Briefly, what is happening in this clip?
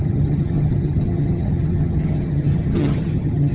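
Steady low rumble of the vehicle cabin, as with the engine running, with several short clicks and rustles from plastic USB connectors being handled and plugged together.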